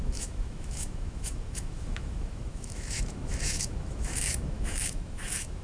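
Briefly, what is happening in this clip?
Yunost safety razor scraping through lathered stubble in runs of short, crisp strokes.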